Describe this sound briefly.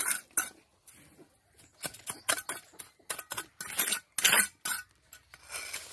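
Steel brick trowel tapping and scraping on bricks and wet mortar as bricks are laid and set in place: quick runs of sharp metallic taps and clinks, with scraping between them.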